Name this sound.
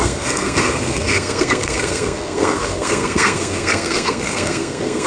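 crochet hook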